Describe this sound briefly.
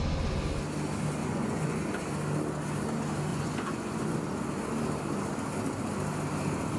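Bell UH-1Y Venom helicopter running on the ground, a steady din of turbine and rotor noise.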